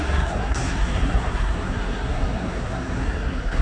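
Steady low rumble of city street traffic, even throughout with no distinct events.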